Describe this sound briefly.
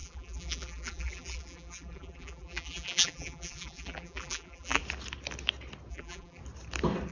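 Siamese cat licking creamy treat from a squeeze tube: faint, scattered wet licking and smacking clicks from its tongue and mouth.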